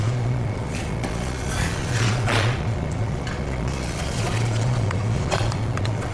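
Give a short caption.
Scattered sharp clinks and knocks of a knife and a large bluefin tuna loin being handled on a wooden cutting board.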